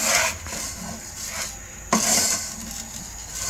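Wooden spatula stirring and scraping dry fried laccha vermicelli around a nonstick pan, in a few rustling, scraping strokes. The strongest strokes come at the start and a little past one and a half seconds in.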